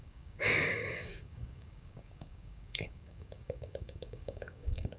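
ASMR mouth sounds: a soft breathy exhale about a second in, a sharp mouth click near the middle, and scattered faint clicks after it.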